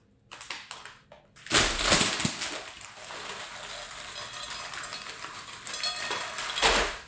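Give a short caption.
Short crackles.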